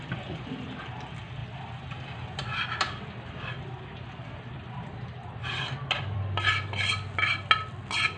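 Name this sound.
spoon stirring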